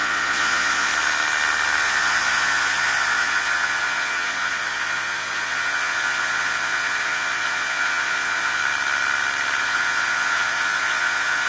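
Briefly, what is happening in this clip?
Challenger II ultralight's pusher engine and propeller running at high power through a ski takeoff and climb-out, with steady wind rush.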